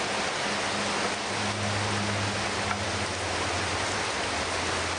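Heavy rain falling, a loud steady hiss, with a low hum joining in about one and a half seconds in.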